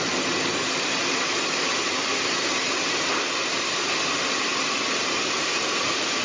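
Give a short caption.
Automatic car wash bay.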